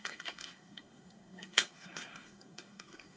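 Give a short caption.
Scattered light clicks and taps of a jointed hard-bodied fishing lure and its hooks being handled.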